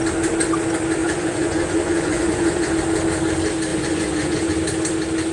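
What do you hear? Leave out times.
Steady machine-like hum with one constant tone over a continuous hiss, unbroken throughout: background noise carried on the video call's audio.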